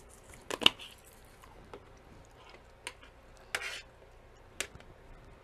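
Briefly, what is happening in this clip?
Red pepper flakes shaken from a small spice jar.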